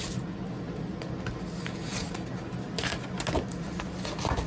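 Handling noise of a printed card and packing material: a few light clicks and rustles about three seconds in, then one sharp tap about four and a half seconds in.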